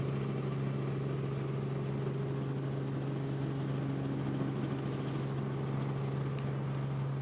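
Helicopter in flight heard from inside the cabin: a steady drone of engine and rotors with a constant low hum.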